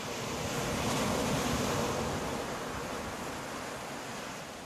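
Ocean surf: one rush of noise that swells over about a second and a half, then slowly dies away.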